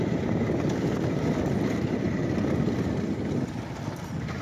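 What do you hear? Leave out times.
Motorcycle running along a rough gravel track.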